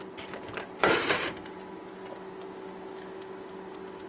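A few light knocks and a short loud rustle of handling about a second in, then a steady low electrical hum.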